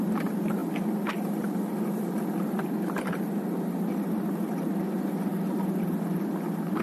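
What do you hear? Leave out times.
Cruiser motorcycle engine running steadily at cruising speed, with wind and road noise.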